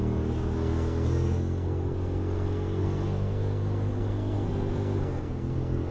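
2006 Ducati Monster 620's air-cooled L-twin engine running under steady throttle at highway speed, with its pitch dropping about a second before the end as the throttle eases.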